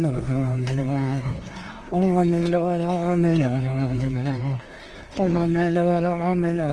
Leh - Ladak - Inde
Leh - Ladak - Inde
Procession sur les hauteurs de la ville
Je suis pendant quelques minutes un moine retardataire pressant le pas pour rejoindre la procession
Fostex FR2 + AudioTechnica AT825
Leh District, Ladakh, India